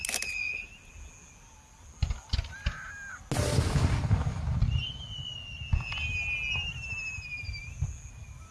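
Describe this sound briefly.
Star mine fireworks salvo: a rapid series of sharp booms from bursting aerial shells, each trailing off in a rumbling echo and crackle, with brief lulls between volleys.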